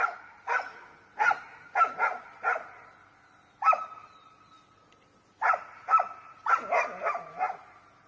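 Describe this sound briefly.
A dog barking in quick clusters of several sharp barks.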